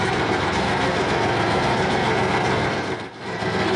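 Diesel tractor engine running steadily at idle, briefly dipping about three seconds in.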